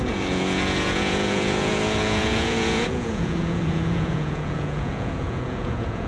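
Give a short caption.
Turbocharged Honda Civic Si's 2.4-litre four-cylinder engine under hard acceleration, heard inside the cabin. The first pull has one upshift.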